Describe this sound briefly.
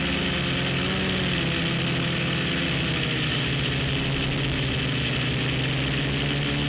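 Blade mQX micro quadcopter's electric motors and propellers running in flight right beside the onboard camera, several steady tones that drift up and down in pitch as the motor speeds change.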